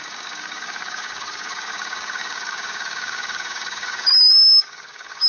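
Wilesco D5 model steam engine's boiler whistle blown twice near the end, two loud high steady blasts, the second a little longer. Under it the small oscillating-cylinder engine runs steadily with a fast even beat.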